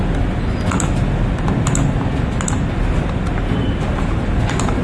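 A handful of separate computer keyboard clicks, most between one and three seconds in and a quick pair near the end, over a steady low background hum.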